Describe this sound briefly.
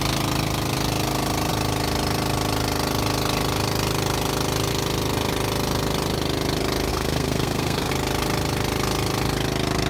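Outrigger boat's engine running steadily at cruising speed, a loud continuous mechanical drone.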